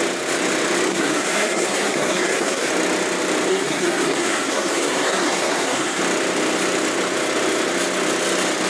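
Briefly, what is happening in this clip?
A diesel UTV and the small gasoline engine that drives its sprayer pump running steadily, a constant hum while the vehicle moves slowly through grass.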